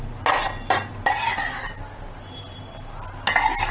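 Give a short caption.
A spoon scraping and clinking against a bowl and a jar in four short bursts, as yogurt is spooned onto dry oats.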